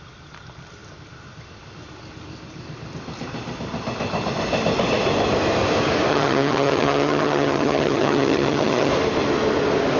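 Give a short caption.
A 415-series electric train approaching and passing close by.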